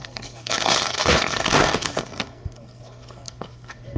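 Foil wrapper of a trading-card pack crinkling for about two seconds as it is opened, followed by faint light clicks of cards being handled.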